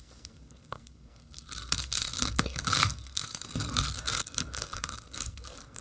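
Brittle caramelized spun-sugar (angel-hair candy) crackling and snapping as a spoon breaks into the candy bowl. The run of dense, sharp crackles starts about one and a half seconds in.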